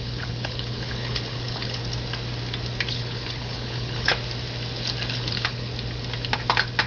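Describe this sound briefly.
Spoonfuls of corn fritter batter dropped into shallow hot oil in a frying pan.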